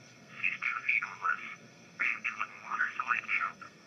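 NOAA Weather Radio forecast on 162.450 MHz, a voice reading the weather, played through the Bearcat 101 scanner's built-in speaker. It comes in two phrases and sounds thin, with no bass, as a small receiver speaker sounds.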